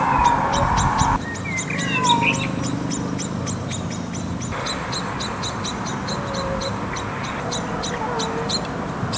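Songbirds calling from the gardens: a steady series of short high chirps, about three a second, with a few gliding calls over it about one and a half seconds in. The background noise under the birds drops off abruptly about a second in.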